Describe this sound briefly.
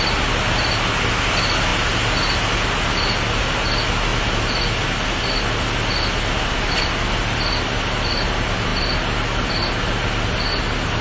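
Outdoor insect chorus.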